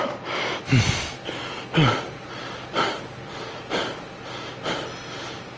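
A man gasping for breath, one heavy breath about every second, the breaths growing fainter as he recovers. He is winded from a hard high-rep leg set.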